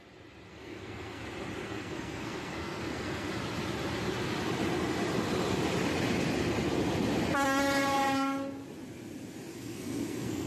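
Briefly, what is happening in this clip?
Diesel-hauled track-renewal work train passing close by, with a steady rumble and wheel noise from the wagons and track machinery.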